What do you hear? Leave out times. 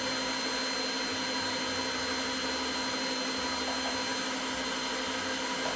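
Electric stand mixer beating cake batter, its motor running with a steady whine.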